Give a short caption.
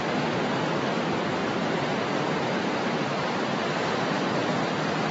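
Distant ocean surf: a steady, even wash of breaking waves without separate crashes.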